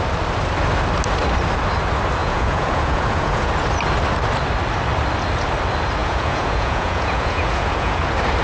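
Outdoor ambience on a snowy riverbank: a steady hiss, broken by one sharp click about a second in and a brief high tick about four seconds in.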